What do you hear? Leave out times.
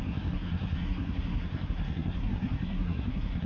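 Kawasaki Ninja 400's parallel-twin engine running steadily under the rider.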